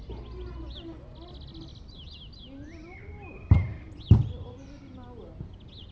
21.05.2009 Beselich Niedertiefenbach, Feiertag, Gärten zwischen Häusern
holiday, gardens between houses
Beselich, Germany, 21 May 2009